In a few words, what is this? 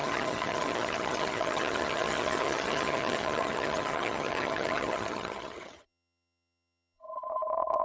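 alarm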